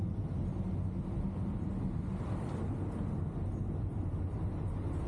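2023 Chevrolet Camaro SS driving at a steady pace: an even, low rumble of its V8 engine and road noise that holds level throughout.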